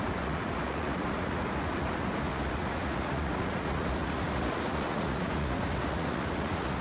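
North Sea surf breaking and washing on a sandy beach, a steady hiss of waves, with wind buffeting the microphone.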